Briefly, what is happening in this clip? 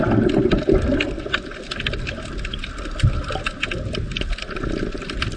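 Muffled water gurgling and sloshing around a submerged camera as it moves underwater, with a few dull low thumps.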